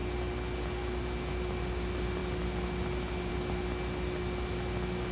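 Steady hiss with a faint steady hum: the background noise of an old film soundtrack during a silent stretch.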